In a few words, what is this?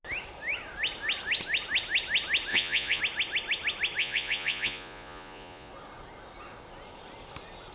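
cardinal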